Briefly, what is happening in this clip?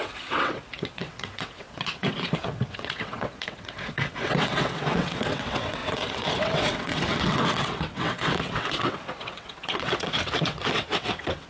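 A taped cardboard shipping box being opened by hand: the packing tape along the seam is slit and torn, and the cardboard flaps rustle and knock. Irregular sharp taps and clicks run through it.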